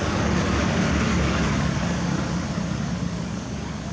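Loud rushing background noise with no distinct events, swelling about a second in and then slowly easing off.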